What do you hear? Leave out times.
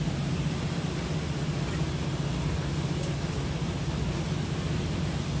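Inside a KiHa 40 series diesel railcar under way: the diesel engine's steady drone under power, mixed with running noise.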